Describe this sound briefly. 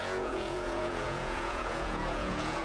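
A car drifting on pavement, its engine held high in the revs with the pitch wavering up and down, tires squealing.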